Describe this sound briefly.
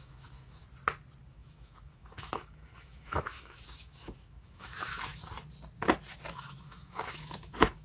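Paper sticker sheets being handled and slid over one another.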